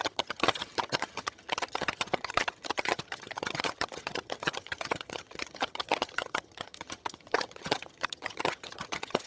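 Large hailstones hitting a tarp shelter overhead: a dense, irregular clatter of sharp taps.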